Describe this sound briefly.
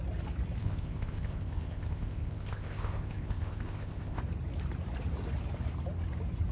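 Small waves of choppy bay water lapping and splashing, with scattered little splashes over a steady low rumble.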